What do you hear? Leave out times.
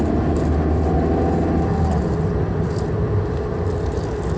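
Vehicle engine-like sound running steadily with a low rumble.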